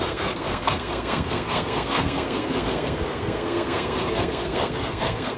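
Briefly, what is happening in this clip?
Hand saw cutting through a fibrous refractory insulating board for a gas forge lining, in quick, even back-and-forth strokes that keep up without a break.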